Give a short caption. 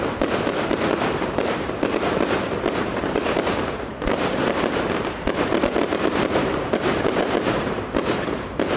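Fireworks display.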